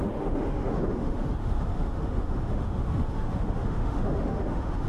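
Motorcycle running at a steady road speed, with a constant rush of wind and road noise over the microphone.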